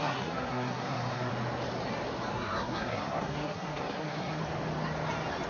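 Steady outdoor background noise with faint distant voices, a low steady hum and a few short high-pitched calls.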